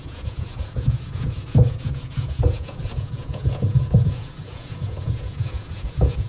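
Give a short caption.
Hard red Scotch-Brite scrub pad rubbed fast back and forth on a stainless steel sink bowl, scouring off black acid stains.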